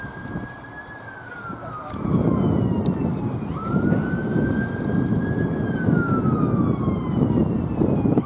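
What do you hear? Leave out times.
A siren wailing in a slow repeating cycle, each wail rising quickly, holding.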